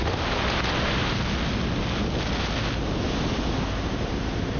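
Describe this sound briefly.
Wind buffeting the microphone of a camera on a motorcycle riding at road speed, with the machine's engine and tyre drone underneath. Loud and steady throughout.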